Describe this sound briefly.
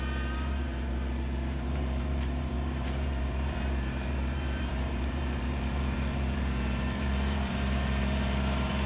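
Kubota BX23S compact tractor's three-cylinder diesel running steadily under load while the backhoe works, with a hydraulic whine rising and falling now and then.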